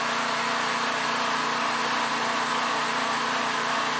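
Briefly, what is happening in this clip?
Portable generator engine running steadily.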